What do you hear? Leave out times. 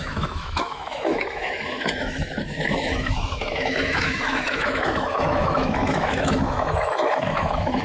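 Mountain bike being ridden along a dirt trail: continuous rolling and riding noise, broken by scattered clicks and knocks from the bike over the ground.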